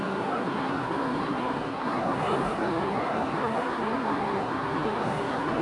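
Steady rush of whitewater rapids in a fast-flowing rocky river.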